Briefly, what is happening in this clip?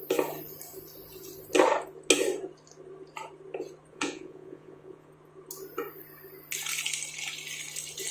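Wooden spatula stirring and knocking against a nonstick kadai as diced onion and capsicum fry in a little oil.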